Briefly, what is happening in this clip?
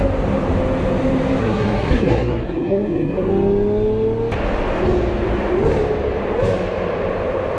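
Lamborghini Aventador SV Roadster's naturally aspirated V12 running through an aftermarket Brilliant exhaust under hard acceleration. Its pitch climbs in long pulls and drops back at each gear change, several times over.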